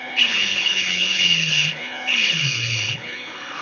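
Mini rotary tool (mini Dremel) with a small cutting disc grinding into the metal shield on a phone's logic board: a motor whine with a harsh grinding hiss in two passes, the pitch sagging as the disc bites, most of all in the second pass. It winds down about three seconds in.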